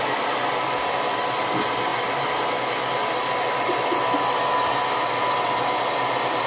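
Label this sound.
hair dryer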